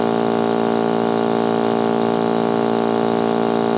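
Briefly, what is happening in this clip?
Electric laboratory vacuum pump running with a steady, unchanging drone, pulling suction through a filter flask during a vacuum filtration.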